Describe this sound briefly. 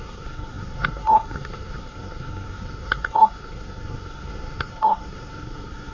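Yaesu System Fusion mobile radio being worked by its dial knob to enter letters on its on-screen keyboard.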